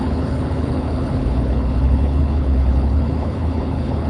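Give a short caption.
Heavy diesel earthmoving machine working: its engine runs loud and continuous, the engine note stepping up and down several times as the revs change.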